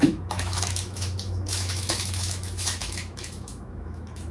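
Foil booster-pack wrapper crinkling in a run of short crackles as it is handled, thinning out in the last second or so, over a steady low hum.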